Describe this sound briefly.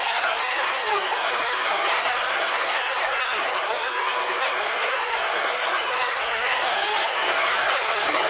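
Loud, steady rush of airflow over the microphone of a small camera mounted on an Ellipse 2V radio-controlled glider in flight.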